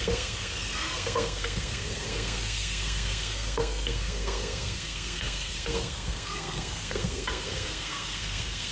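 Chicken and chopped vegetables sizzling in a nonstick pot while a wooden spatula stirs them, knocking and scraping against the pot at irregular moments. The mixture is being fried until its water cooks off.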